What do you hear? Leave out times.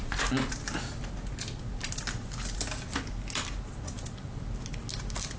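A sticker seal being peeled off a mechanical keyboard: faint, on-and-off crinkling and tearing with a few light clicks and knocks as the keyboard is handled.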